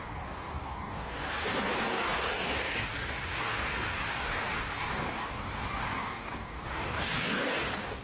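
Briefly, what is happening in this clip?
Sea waves washing in on a shore: four swells of rushing surf that rise and fall over a low background hiss.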